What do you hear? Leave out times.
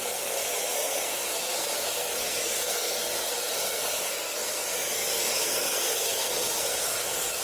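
Handheld hair dryer running steadily, blowing air to dry a fresh coat of varnish on a painted vase.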